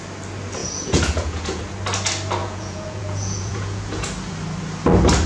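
Two dull thumps about four seconds apart, with a few lighter clicks between them and faint short high squeaks, over a low steady hum.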